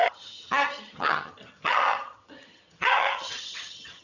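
Pembroke Welsh Corgi barking in excitement: about five loud, sharp barks spread over a few seconds.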